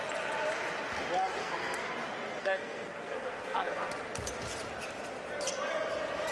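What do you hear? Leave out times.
Sabre fencing in a large, echoing hall: repeated sharp knocks and thuds of footwork on the piste and of blades meeting, over a steady wash of background voices.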